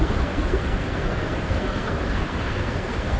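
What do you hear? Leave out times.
Small trout stream running steadily over its bed: an even rush of flowing water.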